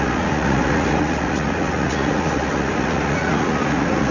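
Bus driving, heard from inside the cabin: a steady engine hum and road noise, with the engine's low hum changing about three and a half seconds in and a few faint rattles.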